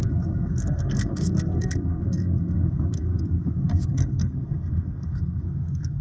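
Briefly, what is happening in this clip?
Steady low engine and road rumble heard from inside a moving car's cabin, with scattered light clicks and rattles.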